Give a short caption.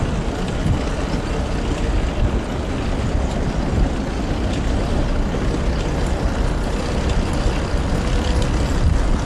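Steady rumble of city road traffic.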